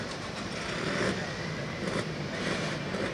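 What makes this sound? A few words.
tractor engine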